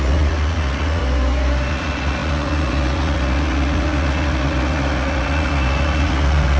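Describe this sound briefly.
Diesel engine of a Fuchs MHL320 material-handling excavator running steadily with a deep, even drone, the machine standing still with its boom raised.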